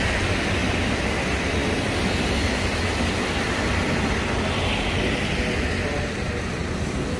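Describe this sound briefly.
Kiha 183 diesel multiple unit passing close by: a steady rush of wheels on the rails and the cars' diesel engines, with a low hum underneath.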